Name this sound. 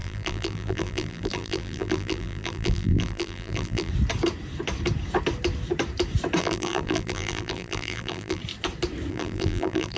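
hand pump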